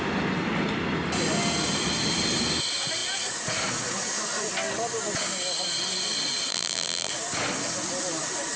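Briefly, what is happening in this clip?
Carriages of a steam-hauled train rolling past on the rails with a steady rumble.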